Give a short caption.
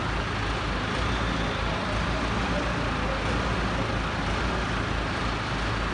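Heavy vehicle engine running steadily.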